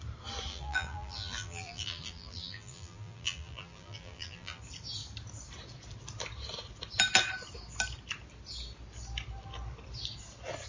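People eating cooked moringa pods: wet chewing and sucking as the pulp is drawn out of the pods, with scattered clicks of a spoon on plates. A couple of louder clinks come about six and a half seconds in.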